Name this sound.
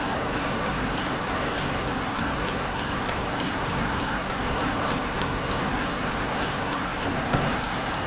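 stopclock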